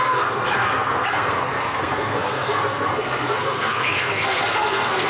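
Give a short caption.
Chickens clucking and calling in a continuous mix of many short calls, over a steady low hum.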